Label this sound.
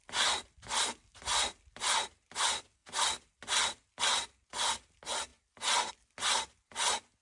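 hide scraper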